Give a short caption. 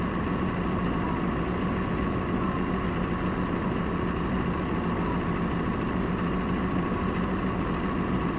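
New Holland compact tractor's diesel engine running steadily at idle, heard up close from the operator's seat: a low hum with a faint higher whine over it.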